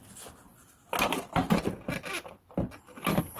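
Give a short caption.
Scattered clicks and knocks of plastic air-intake parts and the rubber intake boot being handled and pushed into place, coming in small clusters.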